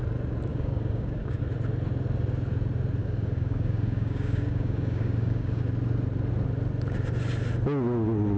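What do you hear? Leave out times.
Motorcycle riding on a rain-wet road: the engine runs with a steady drone under constant wind and road noise.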